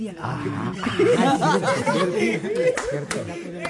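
A group of men talking over each other and laughing, with two short sharp smacks about three seconds in.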